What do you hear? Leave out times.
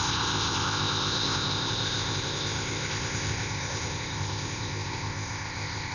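Old tractor's diesel engine running steadily under load as it pulls a disc harrow through ploughed soil, fading gradually as the tractor moves away.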